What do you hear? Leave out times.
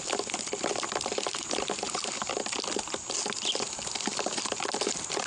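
Birds pecking at scattered feed, a dense irregular run of quick small taps, with now and then a brief high chirp over a faint steady high tone.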